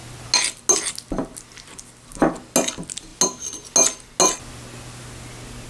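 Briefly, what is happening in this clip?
Metal fork clinking against a ceramic bowl while mashing steamed pumpkin into cream.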